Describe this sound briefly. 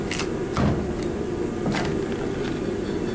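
Heavy Chinese cleaver chopping and cracking crab claws and shell on a thick wooden chopping block: sharp, irregular chops, sometimes several in quick succession.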